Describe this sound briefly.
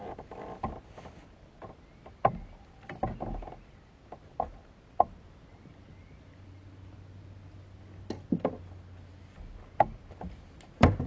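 A bass being reeled in and landed beside a plastic fishing kayak.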